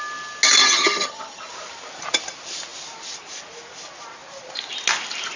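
Metal dishes and utensils clattering: one loud clank that rings on briefly about half a second in, then a few light taps and another sharp knock near the end.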